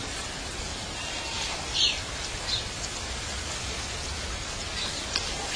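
Outdoor nature ambience: a steady hiss with four short, high bird chirps, the loudest about one and a half seconds in and two more near the end.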